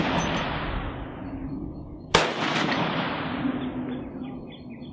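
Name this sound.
rifle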